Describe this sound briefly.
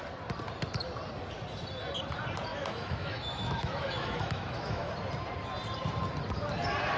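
Volleyball play in a large echoing hall: sharp smacks of volleyballs being hit and bouncing on the court floor, with players and spectators shouting in bursts and a few short referee whistle blasts.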